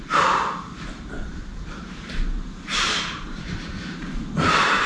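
A man breathing out hard with the effort of star crunches: three sharp, breathy exhalations about two seconds apart, with quieter breathing between them.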